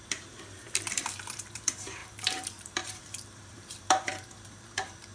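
Plastic spatula scraping and knocking against stainless steel pots as rice and a chickpea-tomato mixture are spooned in: an irregular string of scrapes and clinks, the loudest knock about three and a half seconds in, over a steady low hum. The sound cuts off suddenly near the end.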